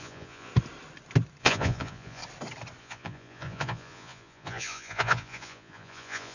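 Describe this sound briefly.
Plastic dashboard trim being pried out of a 2020 Toyota Corolla by hand: retaining clips unsnapping in a string of sharp clicks and snaps over plastic rubbing and scraping as the center bezel and climate control panel come free.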